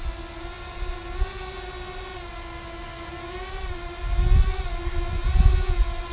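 Electric motors and propellers of a small FPV racing quadcopter whining steadily while it hovers, the pitch wavering gently with throttle. Gusts of wind rumble on the microphone about four and a half seconds in.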